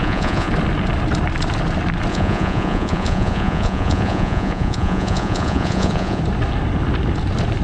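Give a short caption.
Mountain bike descending a dirt and gravel trail: steady wind noise on the bike-mounted camera's microphone and a low tyre rumble, with frequent small clatters and rattles of the bike over stones and bumps.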